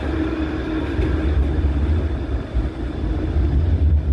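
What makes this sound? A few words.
tram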